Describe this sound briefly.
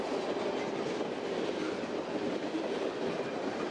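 Freight cars of a long train rolling past at close range: a steady, unbroken noise of steel wheels running on the rails, with clickety-clack over the rail joints.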